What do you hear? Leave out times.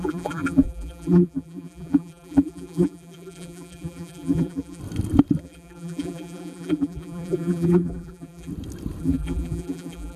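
Muffled underwater sound from a camera held below the surface while snorkeling: water sloshing and gurgling, with scattered clicks.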